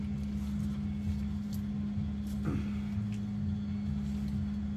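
A steady low machine hum throughout, with a faint click about two and a half seconds in.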